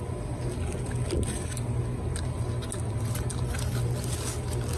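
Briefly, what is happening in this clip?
Paper sandwich wrapper rustling and crinkling in small scattered bursts over a steady low rumble.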